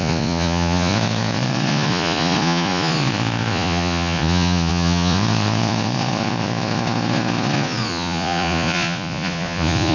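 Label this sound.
car engine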